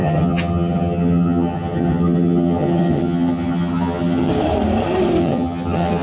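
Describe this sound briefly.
Krash Footrocket stand-up freestyle jet ski's engine revving up and down as it is ridden hard, its pitch rising and falling with the throttle.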